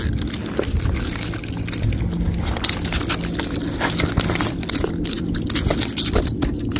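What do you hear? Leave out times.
Handling noise: irregular clicks, taps and rustling as a freshly landed fish and the phone are handled, over a faint steady low hum.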